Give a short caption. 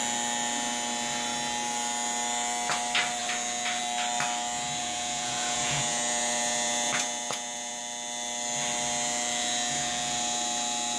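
Yaskawa Motoman robot arm running.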